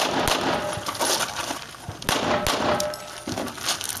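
Four pistol shots in two quick pairs about two seconds apart, each pair followed by a short ringing tone.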